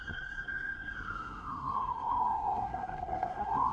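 A siren wailing: its pitch holds high, falls slowly, then climbs quickly again near the end.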